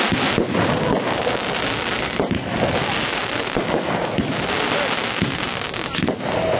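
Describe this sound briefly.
Consumer aerial fireworks going off in quick succession: many sharp bangs and pops over stretches of dense hissing crackle from the burning stars.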